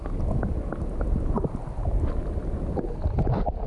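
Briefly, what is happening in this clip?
Muffled underwater sound picked up by an action camera held submerged in a shallow stream: a low rumble of moving water with scattered clicks and knocks from the camera being handled.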